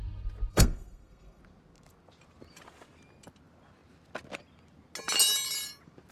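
A car's boot lid slammed shut with one heavy thump about half a second in, a few soft footsteps on the road, then a steel car jack and wheel brace dropped onto asphalt, clattering and ringing briefly near the end.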